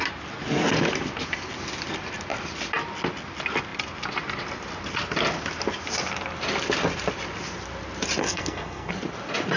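Irregular clicks and knocks of a 100 W LED floodlight's metal housing and front glass being handled while its screws are set with a screwdriver. The loudest knock comes about a second in.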